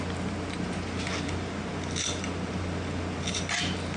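A sharp fillet knife slicing along a fish's backbone and through its scales, giving three short, crisp cutting sounds spread over a few seconds.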